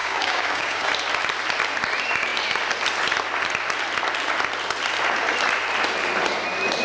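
Applause: many people clapping at once, a steady dense patter of claps.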